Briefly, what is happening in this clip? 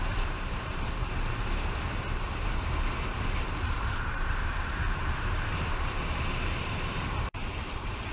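A vehicle on the move: a steady, loud rumble and rush of road and wind noise.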